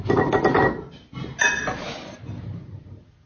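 A scoop scraping and rustling through powdered soup mix in a glass mixing bowl, with one sharp, ringing clink against the glass about one and a half seconds in.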